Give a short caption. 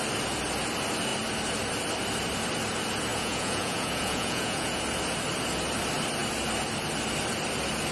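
Tugboat engine-room machinery running.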